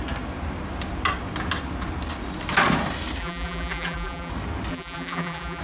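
Roasting chicken sizzling on a metal tray in an open oven, with a few clicks of metal tongs against the tray and one louder clank about two and a half seconds in.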